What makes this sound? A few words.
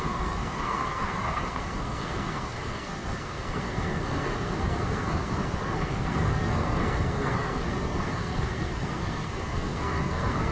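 bicycle riding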